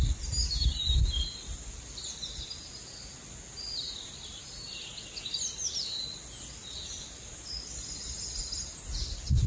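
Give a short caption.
Small birds chirping and singing here and there.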